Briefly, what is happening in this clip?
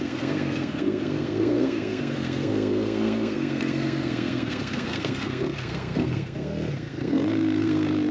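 Motocross bike engine being ridden hard on a dirt track, its pitch climbing and dropping again and again as the rider accelerates, shifts and backs off.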